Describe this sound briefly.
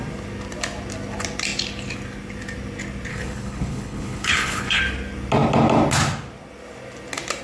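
Eggs cracked one at a time on the rim of a glass bowl.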